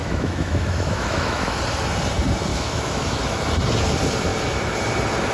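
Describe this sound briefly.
Airport crash fire-rescue truck driving while its roof turret pumps out a high-pressure jet of water, the diesel engine running under pump load beneath a steady hiss of spray.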